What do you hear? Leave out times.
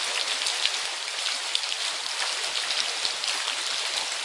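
Heavy rain pouring steadily, a dense, even hiss of drops on leaves and the flooded pavement.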